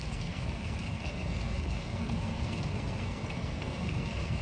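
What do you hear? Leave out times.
Steady heavy rain during a thunderstorm.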